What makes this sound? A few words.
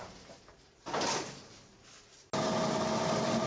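hammer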